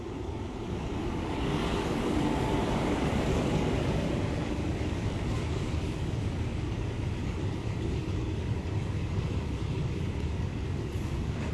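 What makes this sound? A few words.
freight train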